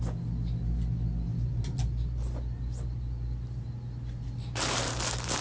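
Plastic bags of packaged clothing crinkling loudly as they are handled, starting about four and a half seconds in, over a steady low hum; a few faint clicks from the hanger and clothes come before.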